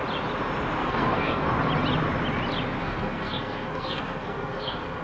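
Light road traffic: cars' tyres and engines at low speed, swelling briefly about one and a half seconds in, with birds chirping short falling notes about twice a second.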